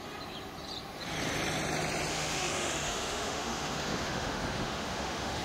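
Street background that is quiet at first, with faint high chirps, then about a second in jumps louder to a steady rumble of a tram approaching along its track, mixed with road traffic, with a low steady hum and a few falling high glides.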